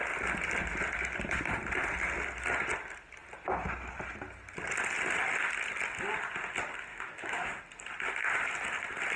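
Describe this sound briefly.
Foil and printed plastic wrapping of a chocolate Easter egg crinkling and rustling as it is pulled open by hand, with scattered sharper crackles.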